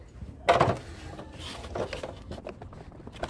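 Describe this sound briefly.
Scattered clicks, knocks and rattles of metal and plastic parts being handled and pulled apart by hand on concrete as a scrapped LG dehumidifier is dismantled.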